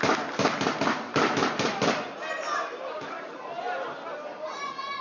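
Scattered applause from a small sports crowd, individual handclaps that die away about two seconds in. Near the end comes a single long shouted call.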